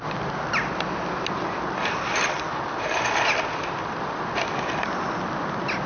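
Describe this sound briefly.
Open-field ambience: a faint steady outdoor hiss with scattered short, high chirps and clicks, typical of small birds calling.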